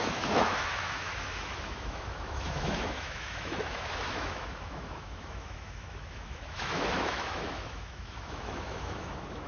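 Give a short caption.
Small waves lapping and washing up a pebble beach.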